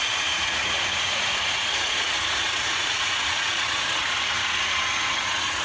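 Jigsaw running steadily as it cuts a notch into a pine one-by-two board.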